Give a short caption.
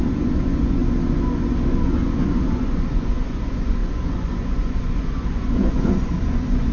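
Taiwan Railways DRC1000-series diesel railcar running uphill at around 30 km/h: a steady low rumble of engine and wheels on rail.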